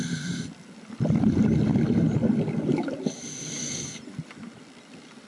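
Scuba diver breathing through a regulator underwater: a hissing inhale with a faint whistle, twice, and between them a longer low rush of exhaled bubbles.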